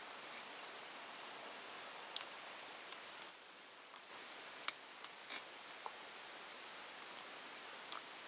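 Small sharp clicks and ticks, irregular and now and then in quick pairs, from hands working thread and bobbin on a tube fly held in a fly-tying vice, over a faint steady hiss.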